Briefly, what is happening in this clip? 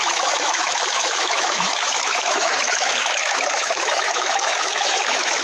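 Shallow, rocky river rushing steadily past the log supports of a footbridge: an even wash of flowing water.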